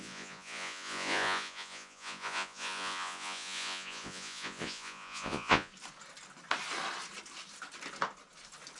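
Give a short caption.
Pencil scratching along the edge of an old van wall panel as it is traced onto a birch plywood sheet, with scattered knocks and scuffs from the panels and from knees and hands shifting on them.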